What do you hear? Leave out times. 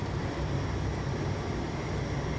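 Steady cockpit noise of an ATR 72-600 on final approach: the low hum of its twin Pratt & Whitney PW127-series turboprop engines and propellers under a constant rush of airflow.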